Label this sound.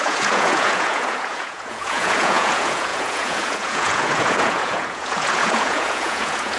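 ocean waves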